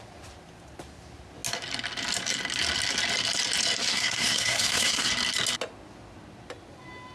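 A long metal spoon stirring ice cubes in a glass mason-jar mug of iced coffee: rapid clinking and rattling that starts about one and a half seconds in, lasts about four seconds and stops abruptly.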